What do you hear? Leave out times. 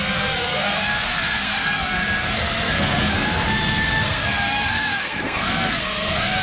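Supermoto motorcycle engine revving up and down while riding on snow, its pitch rising and falling through turns.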